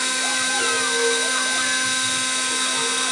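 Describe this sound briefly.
National hand-held hair dryer running steadily: an even motor hum and whine under a rushing hiss of blown air.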